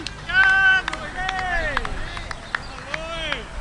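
Indistinct voices calling out across an open cricket field: several short, rising-and-falling calls, some overlapping, with a few sharp clicks among them.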